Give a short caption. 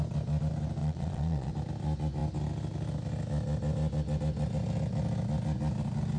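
Turbocharged Mazda 13B two-rotor rotary engine idling, a loud, steady, choppy exhaust note.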